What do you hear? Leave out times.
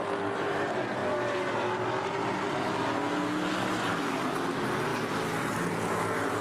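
Engines of open-wheel modified race cars lapping an oval track, their pitch repeatedly rising and falling as the cars pass and go through the turns.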